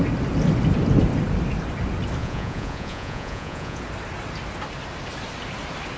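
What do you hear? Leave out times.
Steady heavy rain falling.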